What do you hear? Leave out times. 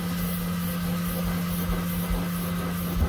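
Carpet cleaning machine running steadily: a constant low hum under a strong hiss.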